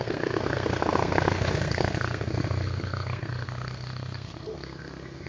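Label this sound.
vehicle engine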